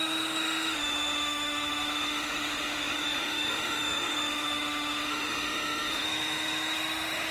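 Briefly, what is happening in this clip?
Electric hand mixer whipping egg whites into meringue.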